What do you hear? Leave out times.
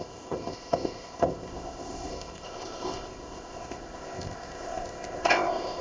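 Light knocks and clicks of parts and tools being handled on a wooden picnic table.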